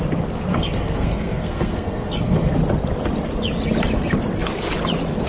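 Strong wind buffeting the microphone as a steady low rumble, with scattered sharp little clicks and taps over it.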